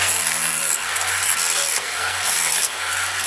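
A hand tool chipping and scraping at clay and rock in the floor of a gold-mine tunnel, in repeated strokes about once a second.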